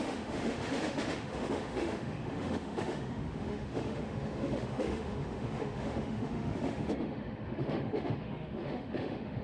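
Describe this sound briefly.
LHB passenger coach running at speed, heard from its open doorway: a steady rumble of wheels on rail with a rhythmic clickety-clack of knocks, the beat of a wheel with a flat spot.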